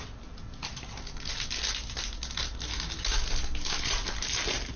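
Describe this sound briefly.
Foil wrapper of a Topps Pristine mini pack being torn open and crinkled by hand, in a run of irregular crackles and rips.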